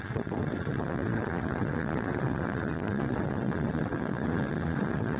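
Small dump truck's diesel engine running steadily while the raised tipper bed unloads sand, with wind buffeting the microphone.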